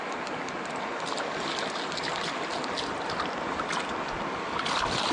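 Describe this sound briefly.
Steady rushing of river water.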